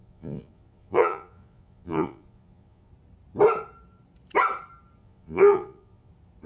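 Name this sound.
dog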